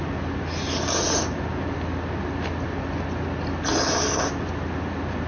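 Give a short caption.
A person slurping jjapagetti black-bean instant noodles off chopsticks.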